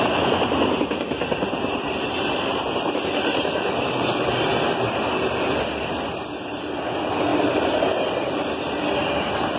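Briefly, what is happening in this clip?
Autorack freight cars rolling past close by: a steady noise of steel wheels on the rails.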